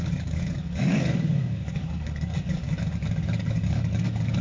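Drag-racing station wagon's engine running steadily in a low drone at the starting line, with a short louder rev about a second in.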